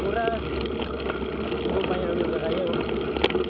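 Mountain bike rolling over a dirt track: steady tyre and riding noise with sharp rattling clicks from bumps, the loudest a little before the end.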